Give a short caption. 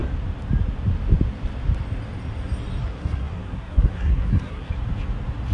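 Wind rumbling and gusting on the microphone, with a steady low hum of a vehicle engine in the background.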